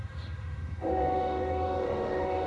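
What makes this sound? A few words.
train horn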